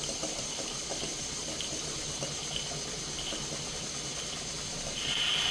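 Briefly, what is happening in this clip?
Stuart S50 steam mill engine ticking over slowly, its exhaust steam gurgling into the chuff pot.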